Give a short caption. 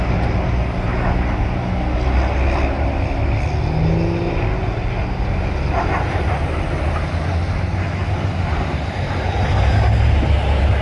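Aircraft engines droning overhead during a flying display.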